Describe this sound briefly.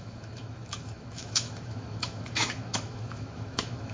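Eating sounds of blue crab being picked apart by hand: a handful of scattered sharp clicks and cracks of shell.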